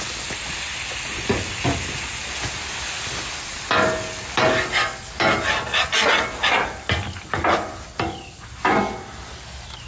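Water sizzling into steam on a hot steel flat-top griddle. From about three and a half seconds in come a run of quick, uneven scrubbing strokes: a paper towel held under a hand tool is rubbed hard across the wet, steaming surface to lift off burnt-on sugary sauce.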